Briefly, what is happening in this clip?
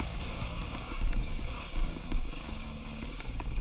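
Beta four-stroke enduro dirt bike engine running and revving up and down on a rough trail.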